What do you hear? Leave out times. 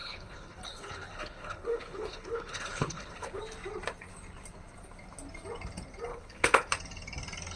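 Scattered light clicks and taps of gloved hands handling a MacBook Air's aluminium bottom panel and its tiny screws.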